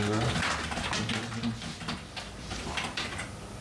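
A man's voice for a moment, then a run of soft, irregular clicks in a small room.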